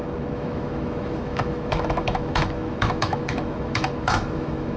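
Computer keyboard typing: a quick run of key clicks from about one and a half seconds in, then one louder single keystroke near the end.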